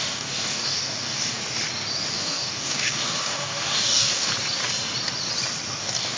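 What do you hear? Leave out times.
Outdoor ambience: a steady high-pitched insect drone with a few faint high chirps and light scuffs.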